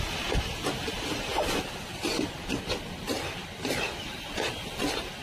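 Metal spatula scraping and clinking irregularly against a metal kadai while stir-frying chopped drumstick leaves and potato, over a steady sizzle from the hot pan.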